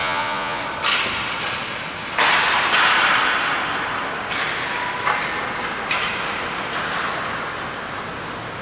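Ice hockey play in a reverberant rink: skate blades scraping and carving the ice and sticks striking the puck, with several sharp hissing scrapes at irregular moments, the strongest about a third of the way in.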